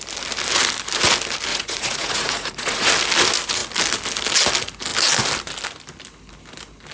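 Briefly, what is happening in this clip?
Tissue paper and a clear plastic garment bag crinkling and rustling as a clothing parcel is unwrapped by hand, in irregular bursts with a few sharper crackles.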